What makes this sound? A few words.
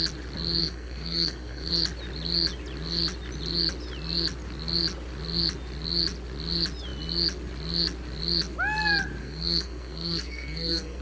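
hummingbird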